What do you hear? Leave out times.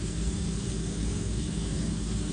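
Steady hiss with a low hum underneath, the room tone of a workshop.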